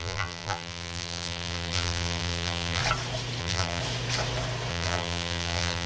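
Kitchen faucet running steadily into a sink, the stream splashing onto raw shrimp in a colander and a glass bowl as hands rinse and handle them, with a steady low hum underneath.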